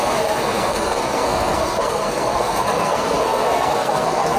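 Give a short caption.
1-inch-scale ride-on miniature train rolling steadily along its track, heard from on board: a continuous rumble of the cars' wheels on the rails, with occasional faint clicks over the rail joints.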